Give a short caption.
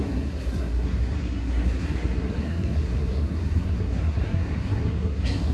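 Double-stack intermodal freight train's well cars rolling through a grade crossing: a steady low rumble of steel wheels on rail.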